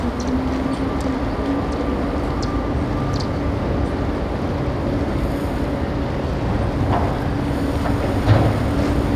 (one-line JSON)
{"title": "Binckhorst Harbour, Saturnusstraat", "date": "2011-12-09 15:20:00", "description": "Cranes unloading gravel from ship. splashing water. Sony MS mic. Binckhorst Mapping Project", "latitude": "52.07", "longitude": "4.35", "altitude": "2", "timezone": "Europe/Amsterdam"}